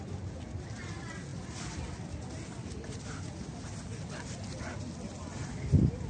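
Dogs play-fighting on leashes, with two short low barks about a second apart near the end.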